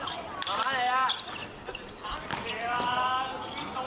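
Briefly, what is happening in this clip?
A basketball bouncing on a hard court in live play, with repeated short thuds, under several voices calling out throughout.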